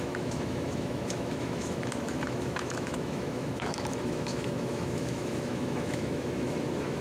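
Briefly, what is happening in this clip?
A machine's steady hum with a couple of fixed tones.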